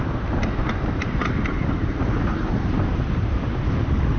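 Wind buffeting the microphone of a camera riding along on a moving bicycle: a steady low rumble with a few light clicks in the first couple of seconds.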